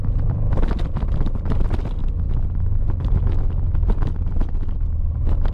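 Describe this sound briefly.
Honda XL700V Transalp's V-twin engine running as the motorcycle rides a gravel track. A loud, heavy low rumble of wind buffeting the microphone covers it, with frequent knocks and rattles from the rough surface.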